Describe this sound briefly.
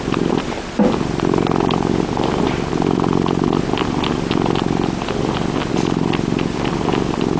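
Domestic cat purring steadily.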